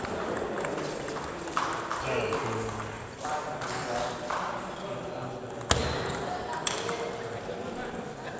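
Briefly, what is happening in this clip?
Table tennis balls clicking off paddles and tables at irregular intervals, over a steady murmur of people talking in a large sports hall.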